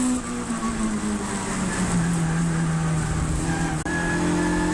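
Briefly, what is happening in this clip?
A saloon race car's engine heard from inside the cockpit at high revs, over steady road and wind noise.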